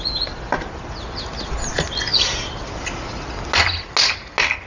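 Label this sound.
knife batoning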